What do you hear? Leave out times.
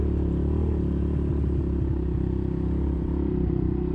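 Honda Big Red ATC 200 three-wheeler's single-cylinder four-stroke engine running under way through tall grass, with vegetable oil as its engine oil and sounding normal.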